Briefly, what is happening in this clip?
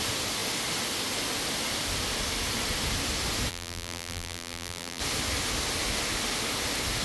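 Small waterfall pouring down a rock face into a shallow pool.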